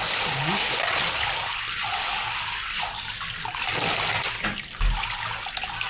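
Tap water running into a kitchen sink while clams are rinsed clean of sand, with a few sharp knocks, the loudest about half a second in.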